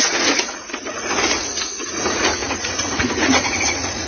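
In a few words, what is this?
van engine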